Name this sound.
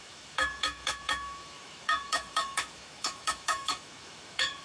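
clinking dishware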